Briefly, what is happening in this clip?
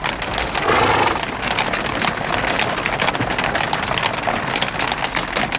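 A horse-drawn cart moving along, with the horse's hooves clip-clopping and the wooden cart clattering in a dense run of knocks.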